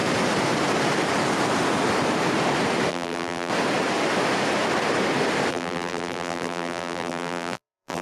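Steady rushing of sea surf breaking along the shore. It drops out to silence for a moment about seven and a half seconds in, then carries on as before.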